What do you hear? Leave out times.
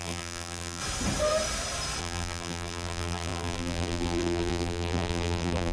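New York City subway train pulling out, its traction motors giving a rising whine as it gathers speed, with the rumble and clack of wheels on the rails.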